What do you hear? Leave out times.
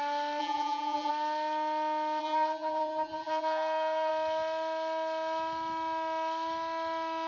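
Civil defense siren sounding one long wail. Its pitch climbs slightly.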